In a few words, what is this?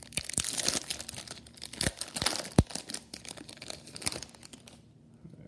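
card pack wrapper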